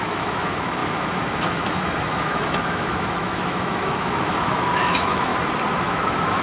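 Steady city street noise of vehicles running, with a faint whine that rises slightly in pitch in the second half.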